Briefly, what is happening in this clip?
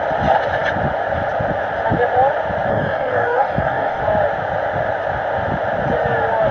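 Steady rushing noise inside a car cabin, heard through a phone's microphone, with faint, indistinct voices in the background.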